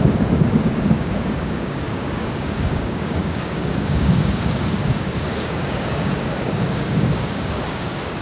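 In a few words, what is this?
thunderstorm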